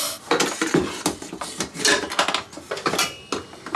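Running tap water cuts off just after the start, then a string of irregular knocks and clatters as the metal inner pot of a Redmond multicooker is handled and set into the cooker and the cooker's lid is closed.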